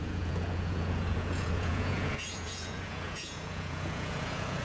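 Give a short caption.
Passenger cars of a steam excursion train rolling past on steel rails, with a steady rumble and occasional clicks from the wheels.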